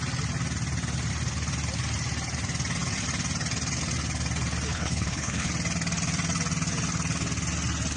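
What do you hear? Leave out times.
Boat engine running steadily: an even low hum with some hiss.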